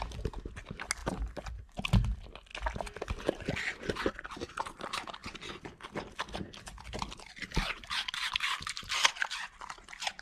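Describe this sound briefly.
Bernese mountain dog eating strawberries and apple pieces from a stainless steel bowl.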